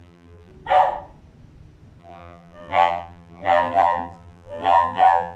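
A dog barking: four or five short barks, the first about half a second in and the rest close together in the second half.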